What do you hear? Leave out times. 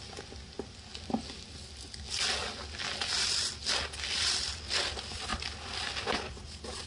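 Wet sponges being pressed and squeezed into baking soda powder and dish soap.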